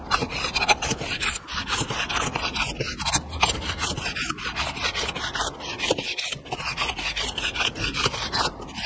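Hand bench plane pushed in repeated short strokes along the edge of a birch board, shaving off thin curls to clean it up. A faint scraping hiss with each pass.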